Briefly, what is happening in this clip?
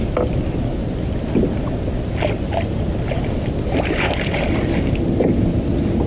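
Water splashing and lapping beside a kayak as a hooked speckled trout is brought alongside and netted. Scattered sharp knocks and clicks of rod and net against the hull.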